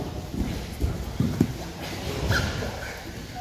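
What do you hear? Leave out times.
Two wrestlers grappling on a foam training mat.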